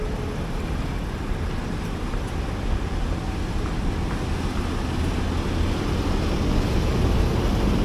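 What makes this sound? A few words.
road traffic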